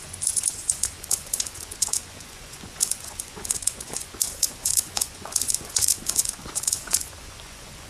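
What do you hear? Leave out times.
Small pink bristle brush scraping and dabbing sticky white paste close on a silicone ear microphone, heard as crisp, crackly scratching in quick irregular clusters.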